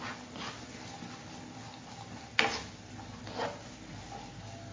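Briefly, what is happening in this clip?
Chopped onions and curry leaves sizzling in ghee in a nonstick frying pan, with a steady faint hiss. A spatula scrapes through them in about six short stirring strokes.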